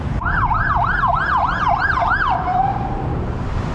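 Emergency vehicle siren in a fast yelp, sweeping up and down about three times a second over street traffic. It starts suddenly, then winds down and fades out about halfway through.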